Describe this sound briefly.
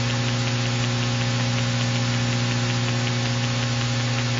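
Steady electrical mains hum in the recording, a low buzz with a stack of higher overtones over a faint hiss, heard plainly in a pause between spoken passages.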